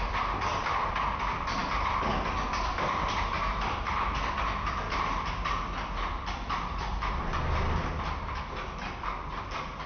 Gasse, Salzburg, Österreich - Pferdekutsche
Das Quietschen kommt von der Bremse der Kutsche.